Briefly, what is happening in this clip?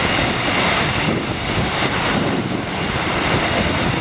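Melbourne suburban electric train passing close below, a loud steady rush of wheel and rail noise.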